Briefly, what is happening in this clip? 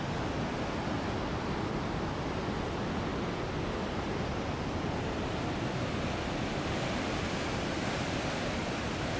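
Steady, loud rush of water from Sunwapta Falls, a large glacier-fed waterfall plunging into a rock gorge.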